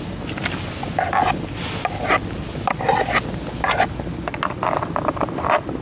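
Metal spoon scraping and tapping on a wooden tray as cooked catfish flesh is picked off the bones: a run of short, irregular scrapes and clicks, the sharpest near the end.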